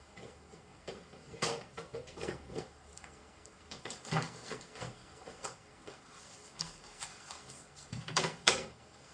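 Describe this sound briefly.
Irregular knocks, clicks and clatter of a Dell UltraSharp 2515H monitor and its metal stand being handled and fitted together on a tabletop, with short stretches of rustling.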